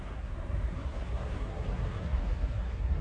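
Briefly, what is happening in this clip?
A deep, low rumble that grows steadily louder.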